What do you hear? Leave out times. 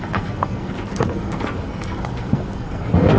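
Chinchilla gnawing on an apple wood chew: quick, irregular crunching clicks as its teeth bite into the wood.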